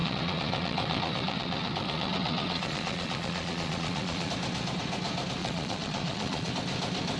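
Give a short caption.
A wooden boat's engine starting: a few separate knocks.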